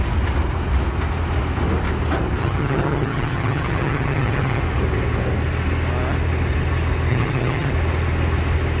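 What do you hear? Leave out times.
Heavy diesel lorry engines running steadily at a low, even drone while the fruit bins are raised to tip their loads.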